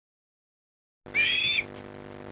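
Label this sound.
osprey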